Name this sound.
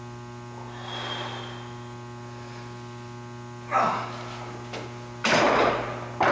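breathing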